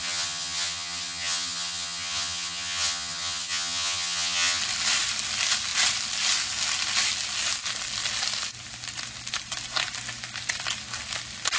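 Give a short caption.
Rice and vegetables sizzling in a hot wok as they are stir-fried, with repeated scraping and tossing strokes of a spatula.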